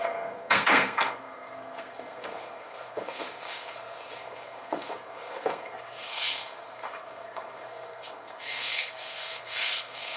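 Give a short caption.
A small pad being rubbed hard against a painted wall to scrub off marks, in runs of quick back-and-forth strokes.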